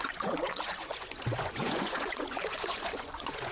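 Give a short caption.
Kayak paddle strokes: water splashing and dripping off the paddle blade, a dense, steady run of small splashes and gurgles.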